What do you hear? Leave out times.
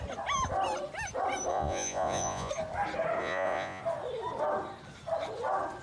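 German shepherd puppies yipping and barking.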